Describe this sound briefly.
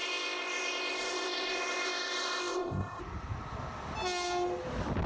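Long Island Rail Road M7 electric train passing through a station at speed, sounding its horn.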